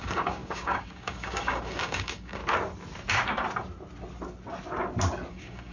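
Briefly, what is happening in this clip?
Thin plastic diffuser and film sheets from an LCD monitor's backlight rustling and crackling as they are handled and peeled apart.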